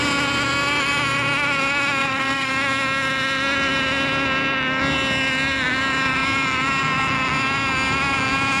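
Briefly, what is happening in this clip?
Radio-controlled racing boats running flat out on the water.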